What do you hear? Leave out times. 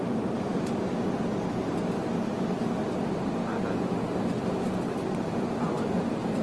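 Steady drone of a bus's engine and tyre noise heard from inside the cabin while it cruises along an expressway, with a faint steady hum.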